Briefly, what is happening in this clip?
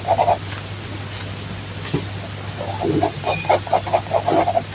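Black ballpoint pen scratching across paper in short strokes, drawing thin lines.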